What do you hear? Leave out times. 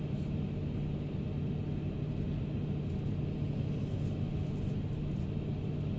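Hydraulic excavator's diesel engine running steadily with a low, even hum, heard from the operator's cab.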